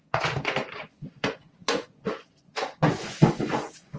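Hands handling a metal trading-card tin: a string of short knocks, scrapes and rustles, with a longer scraping rustle about three seconds in.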